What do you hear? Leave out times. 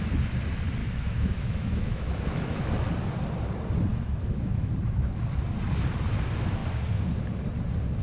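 Small waves breaking and washing up a shingle beach.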